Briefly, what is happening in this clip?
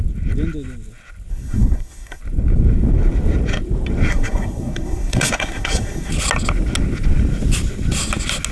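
Wind rumbling and buffeting on a handheld action camera's microphone. Scattered sharp clicks and rustling come from handling of the camera and the paragliding harness buckles, with a few faint voices.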